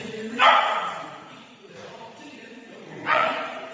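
A dog barking twice, one loud bark about half a second in and another near the end, over a quieter steady background.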